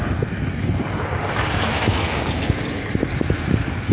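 Wind buffeting the microphone outdoors: a steady low rumbling rush, with a few faint ticks in the last second or two.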